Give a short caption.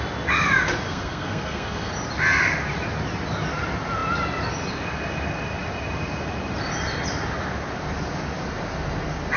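Crows cawing a few times, spread out, with short falling caws, over a steady low background rumble and a scatter of thin, high chirps from small birds.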